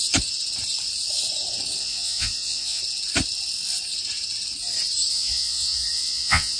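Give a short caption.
Steady, high-pitched insect chorus.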